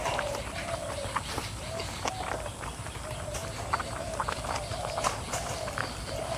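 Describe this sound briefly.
Close-miked chewing and lip-smacking while eating fatty pork belly by hand, a steady run of sharp wet mouth clicks. A repeated wavering call sounds in the background throughout.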